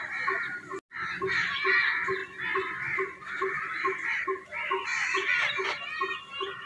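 A large flock of crows cawing together, many calls overlapping without a break, apart from a short gap about a second in. A regular low pulse, about three a second, runs faintly underneath.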